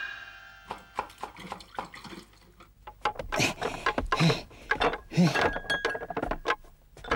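Stacked bowls and small cups on a carried wooden rack rattling and clinking, an irregular patter of clicks and knocks with a brief ring of one cup.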